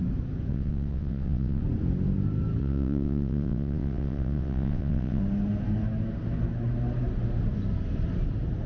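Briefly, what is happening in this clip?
City street traffic: a steady low rumble of engines and tyres.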